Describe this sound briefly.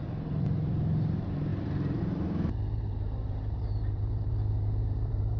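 Steady low drone of a running vehicle engine.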